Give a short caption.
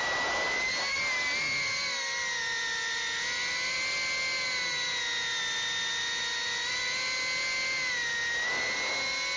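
Beta75X 2S whoop's four 11,000 KV brushless motors with 40 mm four-blade props whining, recorded by the drone's own onboard camera. The pitch wavers up and down with throttle, with a few brief rushing sounds.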